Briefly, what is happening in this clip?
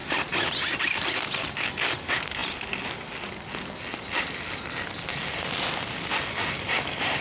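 An RC rock crawler clambering over boulders: scattered clicks and scrapes of its tyres and chassis on rock, with footsteps in dry pine needles.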